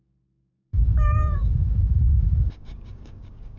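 About a second in, a cat meows once, briefly, over a loud low rumble, followed by a few light clicks.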